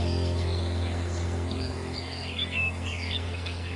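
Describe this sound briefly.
Several small birds chirping in short, quick calls over a low steady hum, all fading out gradually.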